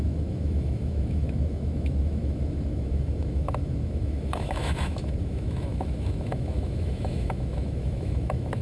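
Wind rumbling on an outdoor camera's microphone, with a few light clicks around the middle and a quick run of clicks near the end as a hand handles the camera.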